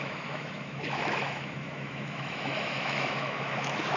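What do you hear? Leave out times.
Beach ambience: a steady wash of surf and wind over a low steady hum.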